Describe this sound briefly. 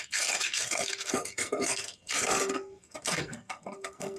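Green fruit skin being scraped off with a hand-held shell scraper: a quick, irregular run of short scratchy strokes.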